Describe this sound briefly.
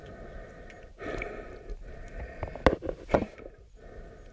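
Muffled water noise picked up by an action camera held underwater while snorkeling: rushing and sloshing that swells and fades several times.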